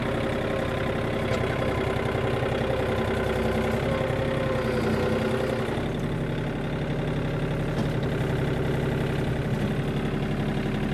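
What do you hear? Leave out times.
John Deere 790 compact tractor's three-cylinder diesel engine running steadily while working the front loader, heard from the operator's seat.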